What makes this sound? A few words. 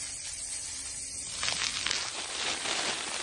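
butterfly chrysalis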